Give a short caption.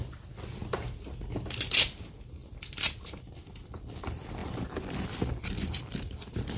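Fabric cover being handled and tucked onto a massage chair, rustling throughout.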